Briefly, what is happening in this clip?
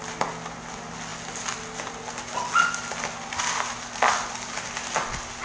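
Plastic mailer and bubble wrap crinkling and tearing as a parcel is opened by hand, with scattered crackles.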